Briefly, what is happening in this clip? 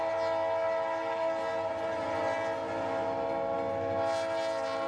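Diesel freight locomotive air horns blowing as trains pass.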